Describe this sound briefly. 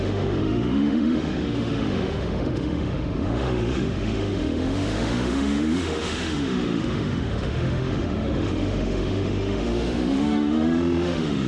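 Husqvarna FC250's 250 cc single-cylinder four-stroke engine, ridden on a dirt motocross track, revving up and down over and over as the rider accelerates, shifts and backs off.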